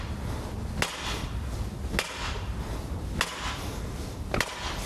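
Sledgehammer striking a timber offcut that sits in a metpost's socket, driving the metal fence spike into the ground with five sharp blows about a second apart.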